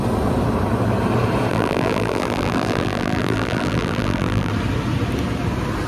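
Hydromassage bed running: a loud, steady rumble with a constant hum from its pump and water jets.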